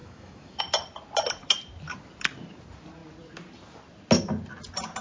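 A ceramic teacup clinking lightly several times as it is handled, with a few sharp clicks about half a second in and another cluster near the end.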